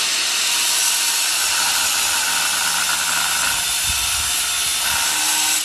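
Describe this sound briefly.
A few light clicks.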